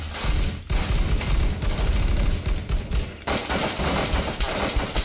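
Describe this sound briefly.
Bursts of rapid automatic gunfire.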